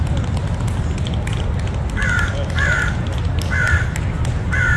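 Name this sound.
crow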